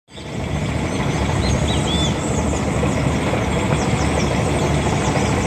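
Outboard motor of an open fishing boat running slowly, a steady low rumble that cuts in just after the start, with birds chirping over it.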